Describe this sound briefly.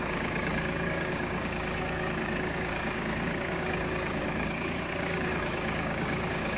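Escorts tractor's diesel engine running steadily under load while pulling a disc plough through turf.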